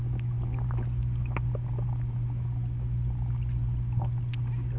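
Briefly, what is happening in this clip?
Underwater sound picked up by a GoPro below the sea surface: a steady low rumble of moving water with scattered small clicks and pops.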